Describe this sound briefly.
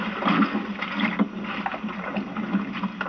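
Hand oyster tongs worked over the side of a workboat: irregular knocks and clatter of the wooden shafts and metal heads against the boat and the catch, over steady background noise.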